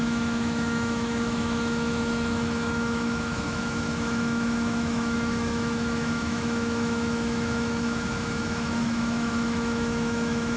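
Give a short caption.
CNC milling machine cutting an aluminium plate with a small end mill: a steady machine whine over the noise of the cut.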